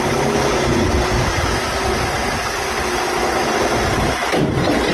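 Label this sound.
truck engine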